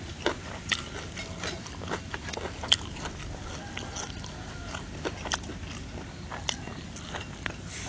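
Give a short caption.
Close-miked chewing, with frequent sharp mouth clicks and smacks, as a man eats sticky rice and grilled fish.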